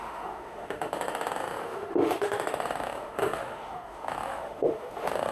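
Ping-pong ball bouncing on a hard floor: runs of light ticks that come closer together as the bounces die down, and sharper knocks, the loudest about two seconds in.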